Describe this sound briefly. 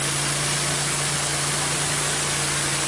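Wood-Mizer LT15 portable bandsaw mill sawing through a walnut log: its gas engine running steadily under load beneath the hiss of the band blade in the cut.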